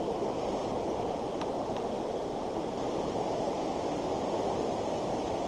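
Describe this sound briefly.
Fast mountain stream rushing over rocks: a steady wash of running water.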